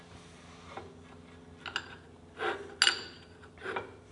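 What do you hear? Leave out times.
Metal band saw blade guide parts and hand tools clicking and clinking as the new roller-bearing blade guides are handled and fitted to the saw: scattered sharp metallic taps with a short ring.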